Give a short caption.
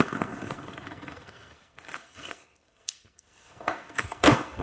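Cardboard box being opened and handled: rustling and scraping.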